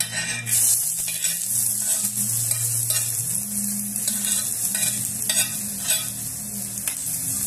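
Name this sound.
frying onions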